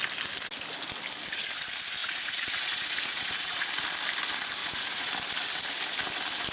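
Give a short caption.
Whole fish frying in hot oil in a pan.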